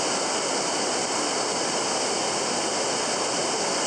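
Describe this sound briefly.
Steady rush of flowing stream water, an even unbroken noise with no distinct events.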